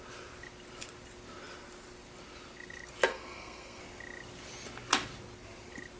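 Two sharp clicks about two seconds apart, with a few fainter ticks, as push-on wire connectors are worked off the terminals of a 25 amp bridge rectifier on an electric mower motor; a faint steady hum runs underneath.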